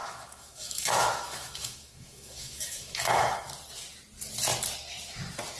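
Cleaver chopping Chinese celery stalks on a wooden cutting board: separate sharp knocks of the blade through the stalks onto the wood, four loud ones spaced a second or two apart, then several softer, quicker cuts near the end.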